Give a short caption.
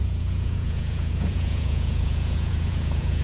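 A vehicle engine running steadily while it tows a chained pine log across leaf-covered ground, with a scraping hiss and scattered clicks and snaps from the chain and the dragging log.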